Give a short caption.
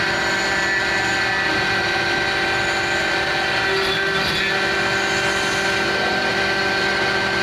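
CNC milling machine running, its spindle turning an end mill that cuts a metal block held in a vise.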